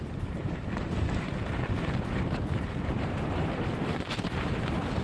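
Strong wind buffeting the microphone, with the fly sheet of a Coleman Touring Dome LX tent rustling as it is gathered up.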